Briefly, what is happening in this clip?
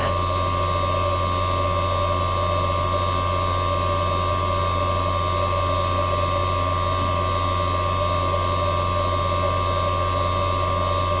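Fujitsu XV10 MPF3102AT 3.5-inch IDE hard drive spinning at speed.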